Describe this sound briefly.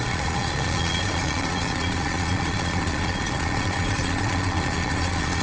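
Steady drone of heavy diesel-hydraulic pile-driving machinery: a low engine hum under a constant high hydraulic whine, with no separate blows or knocks.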